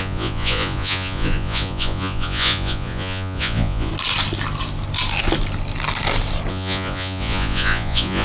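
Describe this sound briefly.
Close-up chewing and crunching of food, a run of short crisp clicks, over a steady low hum.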